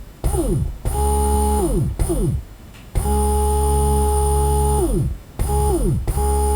Sound effects > Human sounds and actions
Electric motor running with a steady mechanical hum and vibration.
vibration, machine, industrial, motor, hum, electric, mechanical